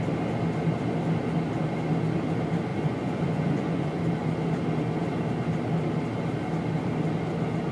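Mobile rock crusher running with a Cat excavator working beside it: a steady diesel drone with a constant low hum, unbroken throughout.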